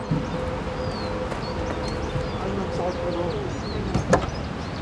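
Škoda Superb Combi's electric tailgate motor whirring steadily as the powered tailgate moves. The whir winds down about three and a half seconds in, and a sharp click follows a moment later.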